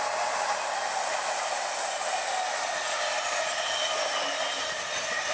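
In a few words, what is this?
passenger train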